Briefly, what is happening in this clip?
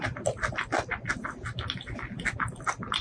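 Close-miked chewing of a mouthful of food with the lips closed.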